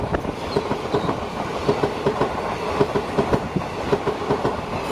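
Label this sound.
diesel train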